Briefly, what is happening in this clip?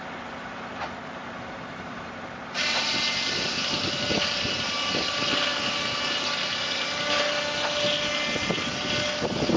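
Circular sawmill running: a steady engine drone with the big blade spinning, with a few sharp knocks.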